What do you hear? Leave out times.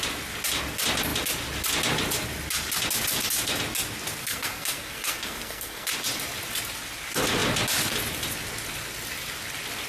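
Damascus push dagger stabbing and slashing into a hanging watermelon.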